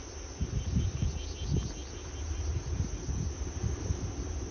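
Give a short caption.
Wind buffeting the microphone in uneven gusts, over a steady outdoor hiss.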